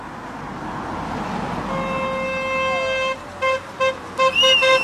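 Car horn held in one long blast for about a second and a half, then sounded in a run of short quick toots, about three a second. A separate high whistle-like tone rises and falls over the toots near the end.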